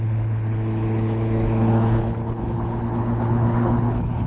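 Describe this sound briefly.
Honda Civic Si engine and aftermarket K-Tuned exhaust at cruise, a steady deep exhaust drone heard from inside the car.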